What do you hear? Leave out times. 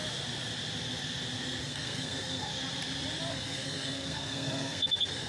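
Steady high-pitched insect chorus.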